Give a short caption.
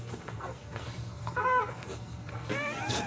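Newborn Boxer puppy crying in several short, high, wavering mewing squeals, coming in pairs, over a low steady hum.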